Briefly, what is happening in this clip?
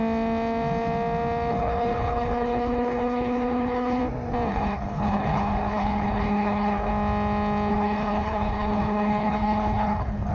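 Subaru BRZ race car's flat-four engine, with aftermarket header and single catback exhaust, heard from inside the cabin at full throttle. It climbs steadily in pitch through the gears, with three upshifts.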